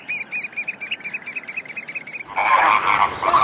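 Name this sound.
flamingo flock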